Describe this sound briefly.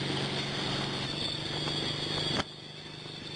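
MasterCraft ski boat's inboard engine running steadily under load, towing a wakeboarder.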